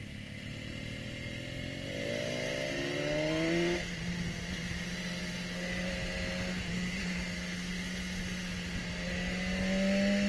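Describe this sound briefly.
BMW S1000XR's inline-four engine under way, its pitch climbing as it is revved and dropping back at gear changes and off the throttle, over a steady rush of wind.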